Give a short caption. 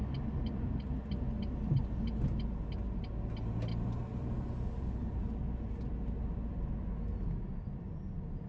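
Car cabin road noise while driving: a steady low rumble.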